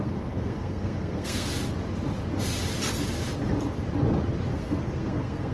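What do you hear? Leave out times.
Steady low rumble of a Railjet passenger train running at speed, heard from inside the carriage.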